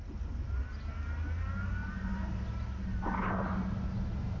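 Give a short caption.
Car driving slowly through town, with steady engine and tyre rumble.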